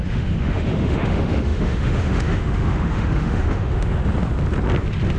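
Heavy wind rumble buffeting the microphone of a camera on an inflatable tube towed fast across a lake, mixed with water rushing and spraying against the tube. Loud and unbroken.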